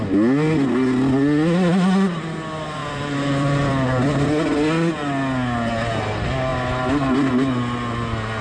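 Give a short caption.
125cc motocross bike engine heard from on board, its pitch climbing and falling again and again as the throttle is worked around the track.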